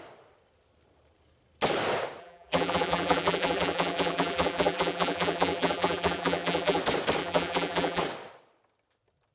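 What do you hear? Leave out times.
Smith & Wesson M&P15 AR-15-style rifle fired semi-automatically.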